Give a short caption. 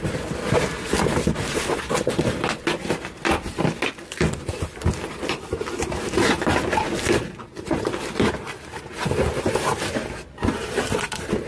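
Cardboard shipping box being opened by hand: flaps pulled back and torn open, with rustling, scraping and many sharp knocks and clicks of the cardboard being handled.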